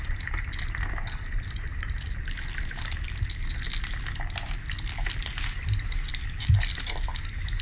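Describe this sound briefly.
Glacier ice heard in a glacioacoustic recording: a steady deep rumble under scattered crackles and pops, with a faint steady high tone.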